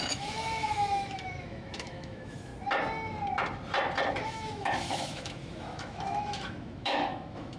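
Sharp metal clanks and knocks of hand tools, about five spread over several seconds, as a cap-type oil filter wrench is worked onto a stuck oil filter. A cat meows several times in between.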